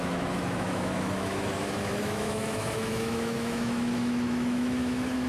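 Large bus passing close with its diesel engine running under a heavy rush of road and engine noise, the engine note rising slowly and steadily as it accelerates. No horn sounds.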